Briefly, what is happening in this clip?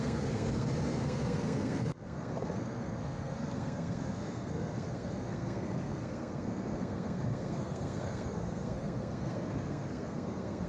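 Whitewater pouring over a concrete weir into a churning pool: a steady rushing noise.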